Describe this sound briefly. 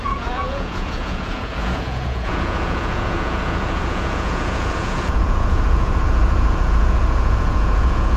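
MSRTC bus under way, with steady engine and road noise and a deep low rumble.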